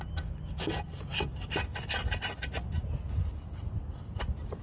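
Metal rod scraping and raking caked diesel soot out of the aluminium intake manifold of a 2010 Mitsubishi Pajero, in a run of short, irregular strokes. The soot is a thick build-up of EGR exhaust soot mixed with oil vapour, choking the manifold runners.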